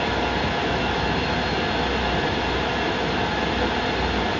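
Steady, unbroken rushing background noise with a faint low hum underneath, like a fan or air conditioner running near the microphone.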